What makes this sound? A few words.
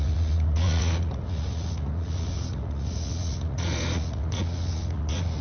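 spray bottle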